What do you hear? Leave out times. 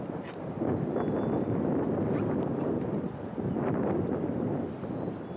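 Wind buffeting the camera microphone in uneven gusts.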